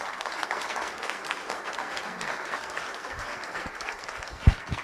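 Audience applauding, steady at first and thinning out toward the end, with a couple of low thumps near the end.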